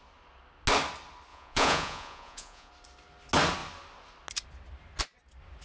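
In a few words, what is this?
pistol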